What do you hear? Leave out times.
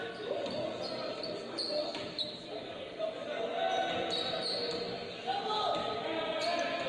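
Basketball game sound in a large gymnasium: a ball being dribbled on the hardwood court amid indistinct crowd chatter, all echoing in the hall.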